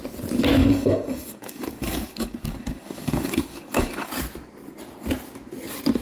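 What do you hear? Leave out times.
A cardboard box and a paper checklist sheet being handled and opened on a stone counter. Irregular scrapes, rustles and sharp taps.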